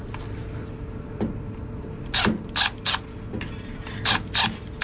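Milwaukee M12 cordless driver run in a few short bursts on a pressure control's mounting screw, ending in a longer burst, over a steady hum of running machinery.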